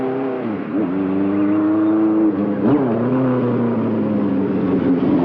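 Motorcycle engine accelerating as it approaches and passes. Its note breaks and climbs again twice, about one and three seconds in, as it shifts gears.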